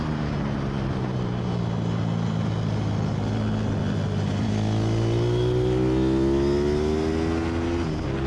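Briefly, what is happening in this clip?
Pit bike's single-cylinder engine under hard throttle on track, its pitch climbing and falling as the rider accelerates and slows through the corners. A few sudden drops in pitch mark gear changes, over a steady rush of wind.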